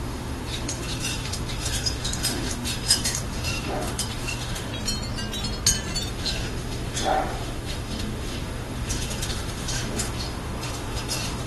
I love reading on the deck, to the sound of oystershell windchimes in the gentle morning breeze. Sometimes the wind kicks up high enough to engage the big 55" Corinthian Bells windchimes. Inside, Desi alerts to somebody walking by on the street and has to come out to sniff the air.